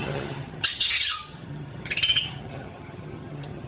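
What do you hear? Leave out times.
Caged budgerigars chirping in short, high bursts.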